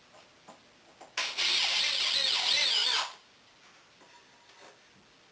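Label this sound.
drill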